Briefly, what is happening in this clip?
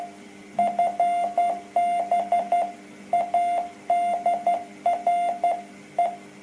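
Morse code from a shortwave amateur radio transceiver in CW mode on the 30 m band: a tone of about 700 Hz keyed on and off in dots and dashes, with a faint steady hum underneath.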